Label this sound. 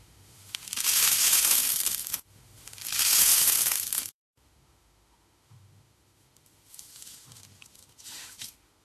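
slime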